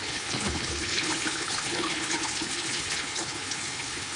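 Water running from a bathroom sink tap and splashing over a small monkey's head into the basin: a steady, even hiss of running water.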